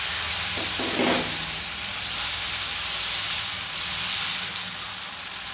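Fermented appam batter sizzling with a steady hiss on a hot non-stick tawa as a ladle spreads it into a round, with one brief louder sound about a second in.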